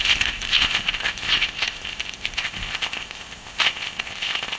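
Foil trading-card pack crinkling and tearing as it is opened by hand: faint, irregular crackles, with a sharper snap under a second in and another about four seconds in.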